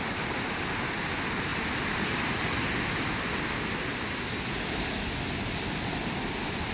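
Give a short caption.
Sea surf breaking and washing over a pebble beach: a continuous rush of waves and foam.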